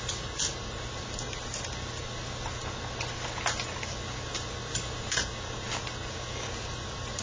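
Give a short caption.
Paper and sticky tape being handled while a paper model's handle is taped up: scattered short crinkles and clicks.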